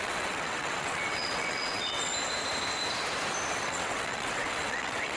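Steady outdoor background hiss with faint, short, high whistled bird notes at several pitches, scattered between about a half and four and a half seconds in, then a few quick small chirps.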